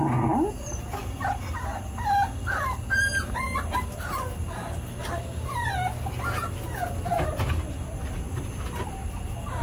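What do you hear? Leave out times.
Dogs whining.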